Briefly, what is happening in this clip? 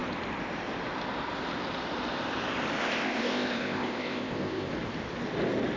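Wind buffeting the microphone and rolling noise of a bicycle ride over pavement.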